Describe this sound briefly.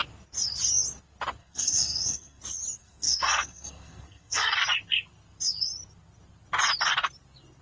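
Nestling birds begging.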